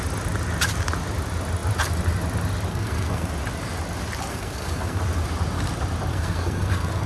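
Outdoor ambience: a steady low rumble with a few light clicks, a sharp one about half a second in and another about one and a half seconds in.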